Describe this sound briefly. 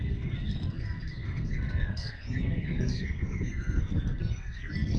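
White-rumped shamas (murai batu) singing in competition, several at once: a dense, overlapping chorus of rapid whistles, trills and chatters. Under the birdsong runs a loud low rumble of background noise that swells and dips.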